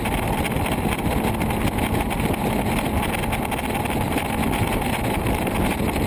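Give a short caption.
Motorcycle cruising at steady motorway speed: a constant rush of wind noise over an even engine drone, with no change in pace.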